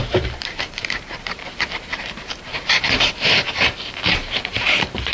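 Small cardboard parcel being handled and cut open with a knife along its taped seams: irregular scrapes and rustles of blade, tape and cardboard, loudest about two and a half seconds in and again near the end.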